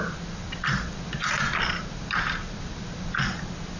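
A handful of faint, scattered clicks and taps from a computer keyboard and mouse, over a steady low background hiss.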